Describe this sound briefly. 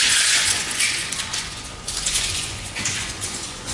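Paper rustling.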